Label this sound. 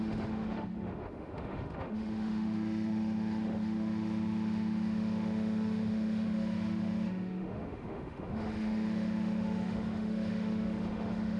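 ship horn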